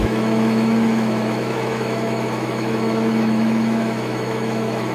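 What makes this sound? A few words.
lawn mower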